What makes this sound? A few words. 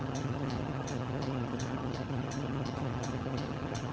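bus indicator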